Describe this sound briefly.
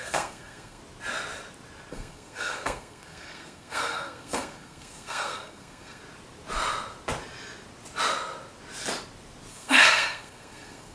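A woman breathing hard from exertion while holding a plank and rowing a dumbbell.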